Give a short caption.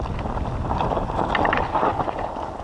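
Mountain bike descending rough dirt singletrack: tyres rumbling over dirt and stones, with frequent sharp rattles and clicks from the bike and wind buffeting the microphone.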